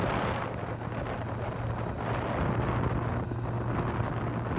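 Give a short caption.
Wind buffeting the microphone of a camera moving along a road, over a steady low hum.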